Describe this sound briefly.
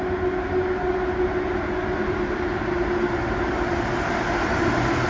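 Train moving through the station, a steady rumble with a humming tone that slowly grows louder as it approaches.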